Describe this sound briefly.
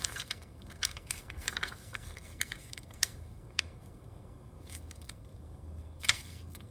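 A sheet of metallic foil origami paper being folded and creased by hand: quiet crinkles and sharp taps scattered throughout, with a few longer rustling sweeps as folds are pressed flat.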